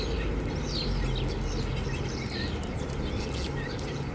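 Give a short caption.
Small songbirds of a mixed feeding flock (European greenfinches, tree sparrows, a common starling) chirping and twittering: many short high calls scattered throughout, over a steady low background rumble.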